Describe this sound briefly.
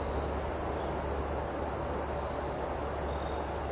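Steady outdoor woodland ambience: a low hum and an even hiss.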